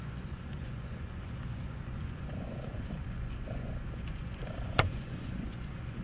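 A cat purring faintly as it is stroked. A single sharp click about five seconds in.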